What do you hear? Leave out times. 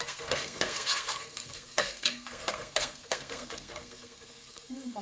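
Chopped garlic sizzling in melted butter in a metal pot, with a metal spoon scraping and clinking against the pot as it is stirred.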